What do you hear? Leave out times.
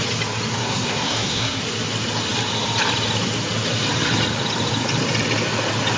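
Steady rush of water at a waterhole.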